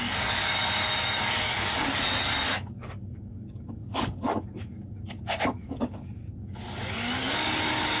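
Porter-Cable 20V cordless drill with a 3/32-inch bit drilling two holes through a plastic OEM center wheel cap: two runs of about three seconds each, the second spinning up more gradually. A few short knocks come between the two runs.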